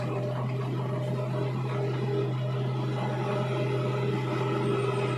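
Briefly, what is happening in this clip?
Komatsu 825 motor grader's diesel engine running steadily with a constant low hum while the grader blades wet mud along a haul road.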